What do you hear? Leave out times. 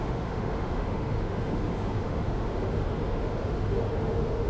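Jeep Renegade driving slowly: steady engine and tyre noise.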